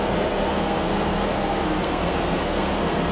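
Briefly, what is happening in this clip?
Cabin sound inside a New Flyer Xcelsior XD40 city bus: its Cummins ISL9 inline-six diesel and drivetrain running steadily, a constant rumble with a steady hum.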